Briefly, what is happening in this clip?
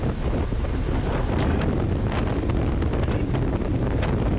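Turbocharged Honda L15 four-cylinder engine of a longtail boat running steadily at speed, heard on board under heavy wind buffeting on the microphone, with rushing water and spray.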